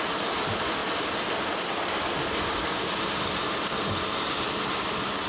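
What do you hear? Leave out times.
Steady rushing noise of storm wind and rain.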